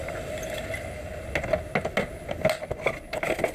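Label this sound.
chop saw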